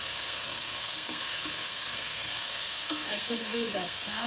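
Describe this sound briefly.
A wooden spoon stirs whole spices and leaves in a little hot oil in a non-stick pot, with light scattered taps and scrapes.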